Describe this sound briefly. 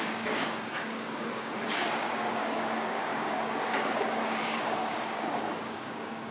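Factory-floor machinery noise.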